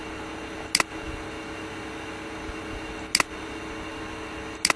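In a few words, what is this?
computer mouse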